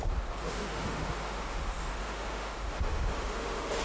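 Steady low hum with an even hiss of background noise, and a single soft knock about three seconds in.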